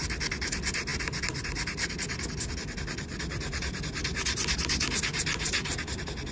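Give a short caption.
Graphite pencil held on its side, shading across paper in rapid back-and-forth strokes: a soft, continuous rubbing hiss, with a couple of short pauses as the pencil lifts.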